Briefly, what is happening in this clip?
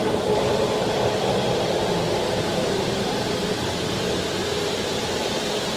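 Steady machine drone: a constant hum with a hiss over it, as from a running vacuum blower or air-handling unit.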